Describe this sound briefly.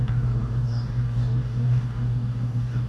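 2004 Chevrolet Silverado's 4.8-litre V8 idling steadily, heard at the exhaust tip through a Borla XR-1 single round muffler and a 3-inch tailpipe.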